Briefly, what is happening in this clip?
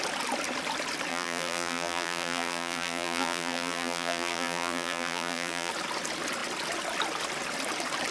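Steady running water of a stream, an even rushing with no change in level.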